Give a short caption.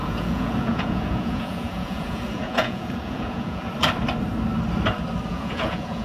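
JCB backhoe loader's diesel engine running steadily under working load, with a few sharp clanks from the machine as it works the soil.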